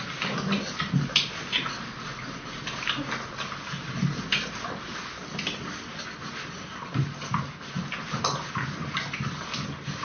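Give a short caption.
Golden retriever puppies suckling from their standing mother: a steady, irregular stream of wet smacking and slurping clicks.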